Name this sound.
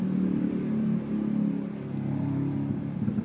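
engine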